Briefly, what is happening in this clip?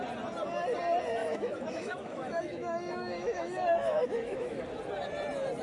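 A crowd of many voices talking and calling over one another, with drawn-out, wavering cries among them: mourners weeping aloud.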